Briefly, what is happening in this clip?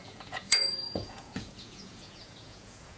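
Clinks and taps of a spanner and small steel parts being handled as a bracket is unbolted.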